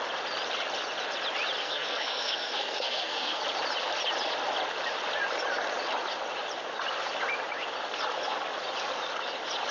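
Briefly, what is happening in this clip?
Outdoor bush ambience: many birds chirping and calling over a steady background hiss.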